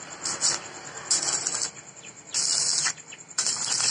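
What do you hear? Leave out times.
Stick (MMA) arc welding with an inverter welder.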